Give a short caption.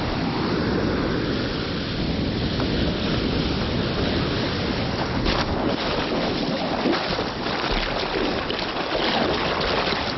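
Ocean surf and water sloshing and splashing around an action camera's microphone as a bodyboarder paddles out, with wind buffeting the microphone.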